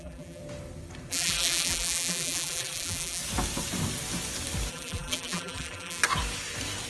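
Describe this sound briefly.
Metal spatula clicking and scraping against an aluminium wok as garlic and onions sauté in oil.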